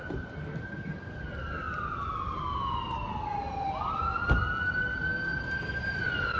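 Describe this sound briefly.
Emergency vehicle siren on a slow wail.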